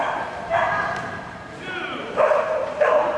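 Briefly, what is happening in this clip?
Dogs barking and yipping over indistinct talking, with a few sharp thumps.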